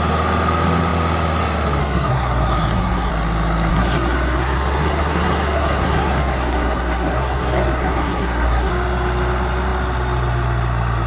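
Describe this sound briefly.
Kubota M6040SU tractor's four-cylinder diesel engine running under load while it pulls a rotary cultivator through wet paddy soil.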